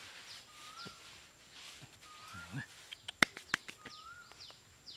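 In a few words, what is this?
bird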